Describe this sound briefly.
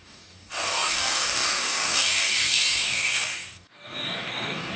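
Handheld angle grinder with a cutting disc running against material.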